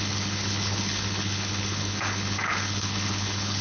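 Sliced onion and capsicum sizzling steadily in a hot frying pan while being stirred with a silicone spatula, with a few brief stirring sounds in the second half.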